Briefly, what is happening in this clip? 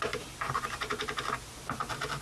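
Pencil tracing around a router base plate and its screw holes on plywood, heard as quick scratching strokes and small clicks in short irregular clusters.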